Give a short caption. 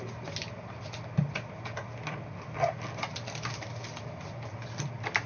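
Hands handling trading card packs.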